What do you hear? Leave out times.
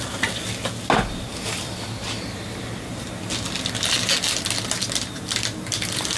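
Silver foil wrapper of a trading card pack crinkling and tearing as it is pulled open by hand.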